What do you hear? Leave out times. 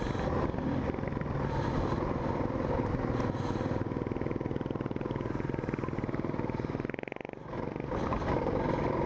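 Single-cylinder dual-sport motorcycle engine pulling up a rocky dirt climb, the throttle rising and falling, with clatter from the bike over the rocks.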